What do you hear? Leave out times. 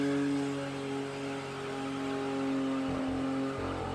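Car doing a burnout: the engine is held at high, fairly steady revs while the rear tyres spin and smoke, with tyre noise under the engine note.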